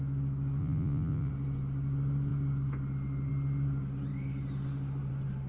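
Steady mechanical hum of the motorhome running while its HWH hydraulic slide room is being run in, with a faint high squeak about three and a half seconds in.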